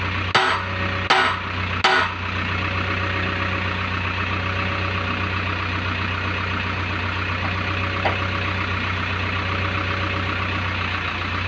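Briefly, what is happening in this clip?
A hand hammer strikes a steel drift at a bucket pin bore on a JCB backhoe's dipper arm, working the pins during a bucket change.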